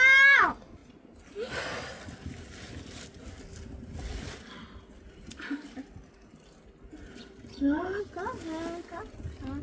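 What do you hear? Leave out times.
A young child's voice.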